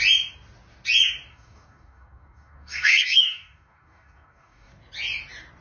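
Cockatiels calling: four short calls spaced a second or two apart, some falling in pitch, the third the loudest.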